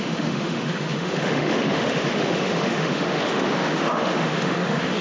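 Steady, even noise of sea water lapping, with no distinct events.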